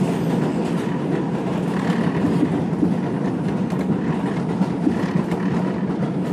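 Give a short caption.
R142 subway car running on elevated track, heard from inside the car: a steady rumble of wheels on rail.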